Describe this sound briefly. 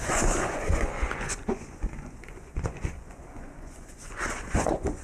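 A cardboard box being opened by hand: the lid sliding off the tray.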